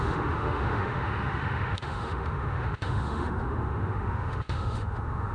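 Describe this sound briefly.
Spirit Airlines Airbus A320-family airliner on final approach.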